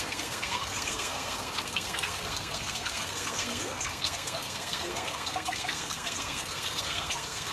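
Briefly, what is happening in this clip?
Steady trickling of running water, with faint scattered ticks.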